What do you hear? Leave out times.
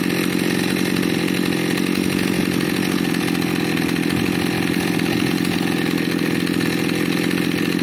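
Stihl MS181 two-stroke chainsaw dropping to idle after a cut.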